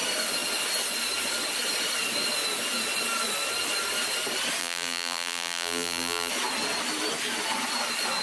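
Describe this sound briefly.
Knocks and clicks of the tool and disc being handled.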